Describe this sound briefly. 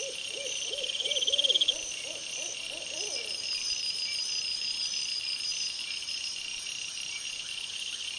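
Night insect chorus.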